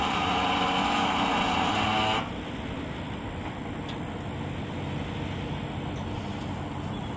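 Electric forklift's motor whining with a stack of steady tones as it moves the load, then cutting off abruptly about two and a half seconds in. A steady low rumble continues afterwards.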